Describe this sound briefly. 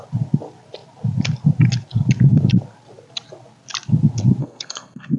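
Close-up chewing and crunching of fried food, with irregular small crackly clicks and a few louder bouts of chewing, picked up by a clip-on microphone.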